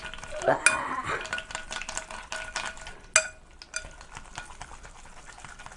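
Wooden chopsticks mixing chewy jjolmyeon noodles with red chili sauce in a glass bowl: a steady stream of wet, sticky stirring sounds, with the chopsticks now and then tapping the bowl so the glass rings, most clearly about a second in and again past three seconds.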